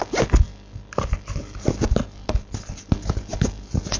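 Irregular clicks and knocks from hands fumbling close to the microphone, with no guitar playing.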